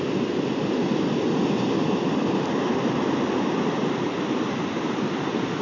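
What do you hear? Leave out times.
Ocean surf breaking on a sandy beach.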